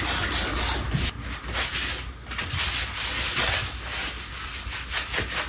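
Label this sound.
cloth rubbing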